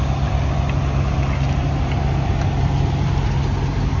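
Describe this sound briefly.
1986 GMC pickup's carbureted 350 V8 running at low speed as the truck rolls slowly past, a steady, low-pitched engine sound.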